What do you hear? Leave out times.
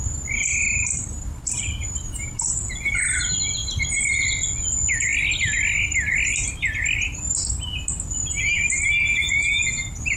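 Songbirds chirping and trilling faintly, many short calls overlapping throughout, some with a thin, very high chirp.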